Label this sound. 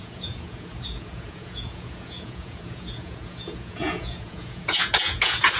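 spoon scraping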